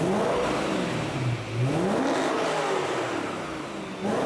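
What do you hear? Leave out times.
BMW E93 M3's V8 on its stock muffler system, revved over and over from idle, each rev rising and falling back.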